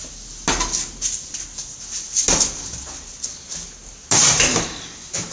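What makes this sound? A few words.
handling noise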